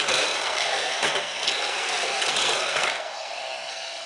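Smart Steer Lightning McQueen toy car's small electric motor and plastic gears whirring loudly with clicking as it drives across tile, dropping off suddenly about three seconds in.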